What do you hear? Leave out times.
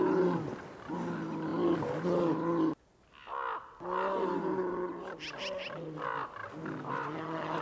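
Grizzly bears growling and roaring in a string of long, low calls: threat calls in a standoff over a carcass.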